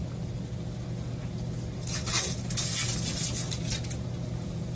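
Brief crinkling and rustling that starts about two seconds in and lasts about two seconds, over a steady low hum.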